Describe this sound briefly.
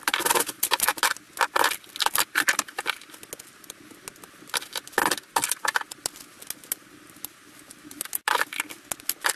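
Pliers and cutters clicking and scraping against small parts from a dismantled VHS player, in irregular bursts of clatter with short pauses between.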